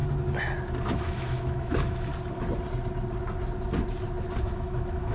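Motorboat engine running steadily with a constant hum. A few short slaps come as the hull meets the waves.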